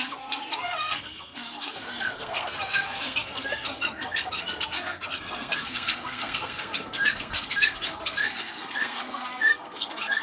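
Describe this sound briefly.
A large flock of chickens clucking and squawking continuously, many overlapping calls.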